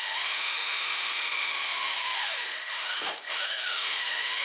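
Slim Makita cordless screwdriver running steadily, driving screws through a steel hinge mounting plate into MDF. It stops briefly about three seconds in, then runs again.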